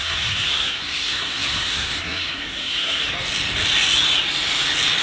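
Steam locomotive hissing steam: a rasping hiss that surges and eases irregularly every second or so.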